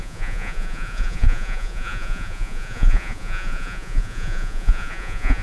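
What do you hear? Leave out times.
Wind rushing over a bicycle-mounted action camera's microphone at about 30 km/h, with low rumbling gusts swelling several times, over a steady hum of bicycle tyres rolling on asphalt.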